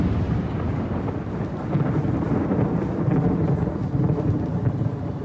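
Wind buffeting an outdoor phone microphone: a loud, low rushing noise that swells and dips irregularly.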